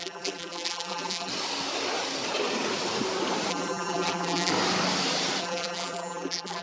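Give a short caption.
Road vehicle passing close on a wet road.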